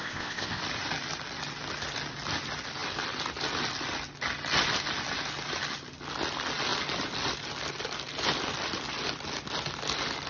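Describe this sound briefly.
Clear plastic gift bag crinkling and rustling continuously as it is handled and gathered around a wicker basket, with a few sharper crackles along the way.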